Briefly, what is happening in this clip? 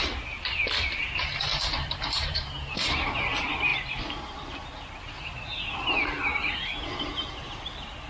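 Birds chirping.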